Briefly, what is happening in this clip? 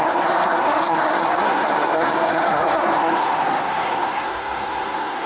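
Steady hum of an idling truck engine with one constant droning tone.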